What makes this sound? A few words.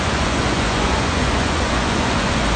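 river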